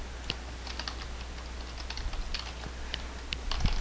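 Typing on a computer keyboard: a quick, irregular run of key clicks as a short web address is typed in.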